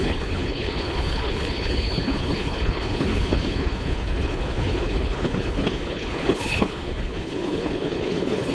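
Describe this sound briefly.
Train wheels squealing against the rail on a curve, heard from an open coach window.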